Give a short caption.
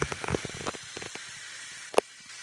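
The small active cooling fan in the base of an Acasis TBU405 Plus Thunderbolt 4 docking station runs steadily: a noticeable whir with a faint high whine, comparable to a laptop fan, under scattered clicks and taps from the unit being handled. The fan has no manual speed control and keeps this noise whether the drive is busy or idle.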